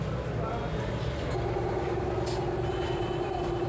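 A steady low motor hum. About one and a half seconds in, a steady, even-pitched drone joins it and holds.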